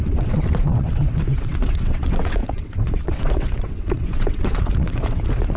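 Mountain bike ridden fast down a rocky trail: wind buffeting a helmet-mounted microphone, with constant rattling and many sharp knocks as the bike goes over rocks and roots.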